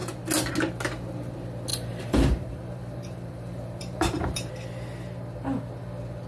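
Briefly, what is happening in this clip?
Scattered clicks and knocks of a metal scoop against a glass olive jar and of kitchen things set on the counter, about eight in all.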